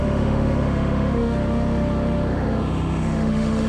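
Quad bike (ATV) engine running steadily at a constant speed, loud and close.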